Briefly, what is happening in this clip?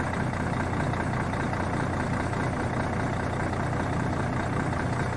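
City transit bus idling, its engine giving a steady low hum that does not change.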